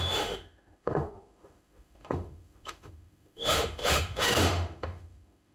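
Cordless drill-driver driving screws into a tablesaw tenon jig: the motor runs in two short bursts, with a sharp knock about half a second in.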